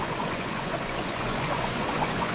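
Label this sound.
flowing water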